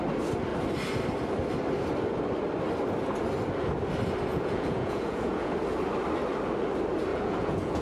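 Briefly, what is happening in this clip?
White Pass & Yukon Route narrow-gauge train running steadily, heard from aboard a passenger car: a continuous rumble of wheels on rail with scattered faint clicks.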